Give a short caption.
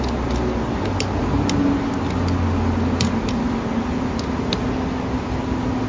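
Scattered, irregular sharp clicks and scrapes of a lock pick working the pins inside an Illinois Duo padlock's keyway under light tension, over a faint steady hum.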